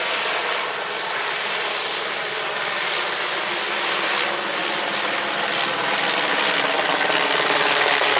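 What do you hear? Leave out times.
Eurocopter AS350 B3 Écureuil helicopter flying overhead.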